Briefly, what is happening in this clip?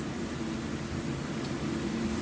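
Steady mechanical drone of a restaurant kitchen's running equipment, even and unchanging.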